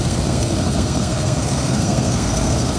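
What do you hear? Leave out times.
Helicopter engine and rotors running steadily, heard from inside the cabin: an even, loud low drone with a faint steady high whine over it.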